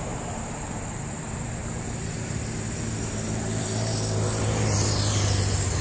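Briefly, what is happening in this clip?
Insects droning steadily at a high pitch over a low, distant engine hum that swells and fades.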